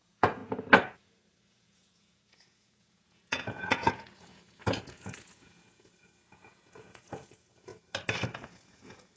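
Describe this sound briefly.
Stainless steel mixing bowl clattering and scraping against a ceramic casserole dish as moist stuffing is scooped from it by hand. There are several loud clatters.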